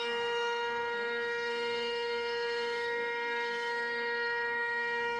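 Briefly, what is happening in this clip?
Sentry 15V2T outdoor warning siren sounding at full speed: a loud, steady two-tone chord that holds its pitch without rising or falling.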